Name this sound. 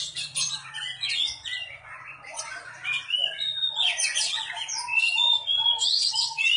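magpie-robin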